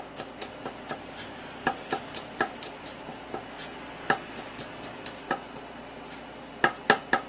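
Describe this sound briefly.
A kitchen knife chopping greens on a wooden cutting board.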